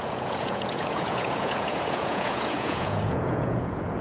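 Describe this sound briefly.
Steady rush of flowing river water.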